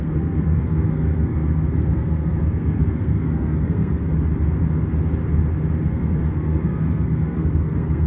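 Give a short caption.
Airbus A320-200 cabin noise from a window seat beside the wing-mounted turbofan engine while the airliner climbs: a steady, loud drone of engines and airflow with a strong low hum.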